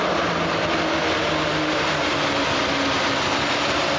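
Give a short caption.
Hot farm class pulling tractor's turbocharged diesel engine running hard at high revs under full load while dragging a weight-transfer sled.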